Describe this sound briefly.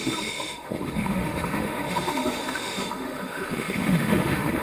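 Scuba breathing heard underwater.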